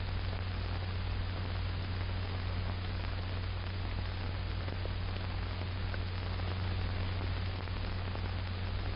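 Steady low hum with even hiss and a few faint scattered clicks: the background noise of an old film soundtrack, with nothing else to be heard.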